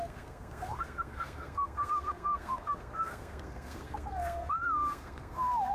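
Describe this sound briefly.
A person whistling a wandering tune close to the microphone, in short gliding phrases that step up and down in pitch, with a low steady rumble underneath.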